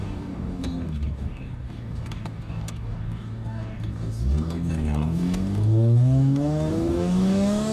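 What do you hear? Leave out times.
A Mazda KL-ZE 2.5-litre V6 in a 1994 Ford Probe GT, heard from inside the cabin, pulling hard from low revs.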